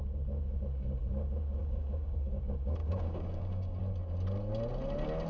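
Rally car engine heard from inside the cabin, held at steady revs at the stage start. About four seconds in, the revs begin to climb as the car pulls away onto gravel.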